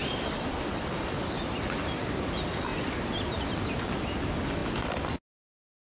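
Outdoor background of steady hiss with small birds chirping in short high notes. All sound cuts off abruptly about five seconds in.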